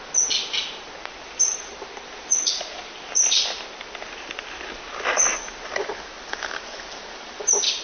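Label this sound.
animal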